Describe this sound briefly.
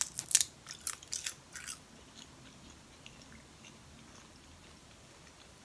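Close-up biting and chewing of a giant water bug's wing.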